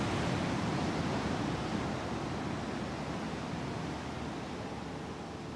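Ocean surf on a beach: a dense, steady rush of breaking and washing waves that starts abruptly and slowly eases.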